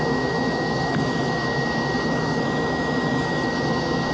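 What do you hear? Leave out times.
Vacuum pump of a CNC vacuum table running steadily, a loud rushing drone with a thin high whine held at one pitch, pulling suction through a gasket-sealed zone to hold a workpiece down.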